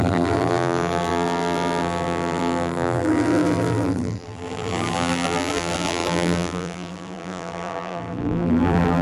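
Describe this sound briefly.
Twin-turbo 5.0 L Coyote V8 of a 1967 Ford Fairlane drag car revving in rising and falling sweeps.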